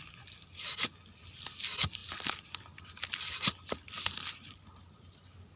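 Dry leaf litter crackling and rustling in irregular bursts as the forest floor is disturbed around a mushroom, dying away after about four and a half seconds. A steady high insect buzz runs behind.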